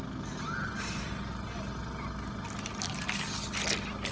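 Gulping water from a plastic bottle, then water spilling from the mouth and dribbling and splashing onto clothing near the end.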